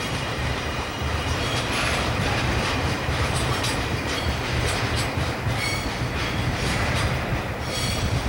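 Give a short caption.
Oil tank wagons of a departing freight train rolling over rail joints and points.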